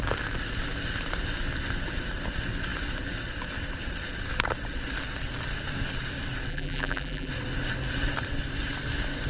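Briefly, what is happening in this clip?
Solar Super Jet 430 inflatable jet boat running, its engine note steady under rushing, splashing water close to the hull.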